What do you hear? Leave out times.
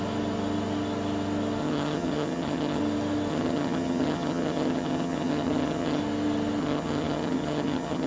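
Okuma MX-40HA horizontal machining center running: a steady mechanical hum made of several held tones, with no change in pitch or level.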